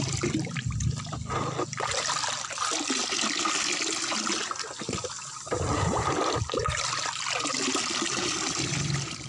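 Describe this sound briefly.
Watery fertilizer mixture sloshing and splashing in a plastic tub as it is stirred and scooped by hand, in repeated bursts of splashing and pouring.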